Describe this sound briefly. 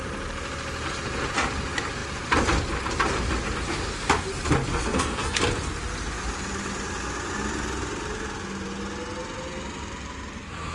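Garbage truck's automated side arm (New Way Sidewinder on an Autocar ACX) dumping a cart, with several loud bangs as the cart is shaken into the hopper over the running engine.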